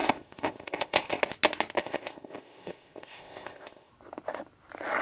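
Plastic Littlest Pet Shop toy figures being handled and moved on a tabletop: a quick series of light clicks and taps, with a brief rustling scrape near the end.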